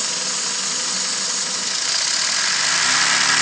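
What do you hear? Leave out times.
A vacuum cleaner's suction comes on suddenly and runs a LEGO inline two-cylinder vacuum engine.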